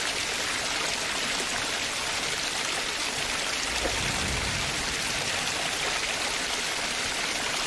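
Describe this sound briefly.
Steady rushing of monsoon floodwater: a swollen, muddy river in spate and the Gira waterfall pouring over its rock ledge in full flood.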